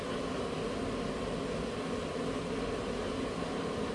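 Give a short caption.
A steady mechanical hum that stays even throughout.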